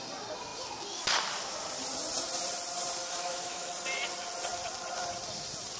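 A pyrotechnic spark fountain going off with one sharp bang a little over half a second in, then hissing steadily as it sprays sparks.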